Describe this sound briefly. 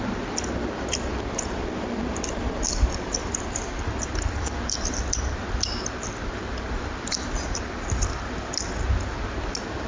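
Eating rice and curry by hand: wet, squishy sounds of fingers mixing rice with curry on a plate, along with chewing, with many short, sharp clicks scattered throughout.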